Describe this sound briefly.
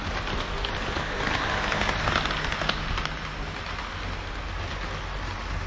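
HO-scale model train of KiHa 40-series diesel railcars running past on the track.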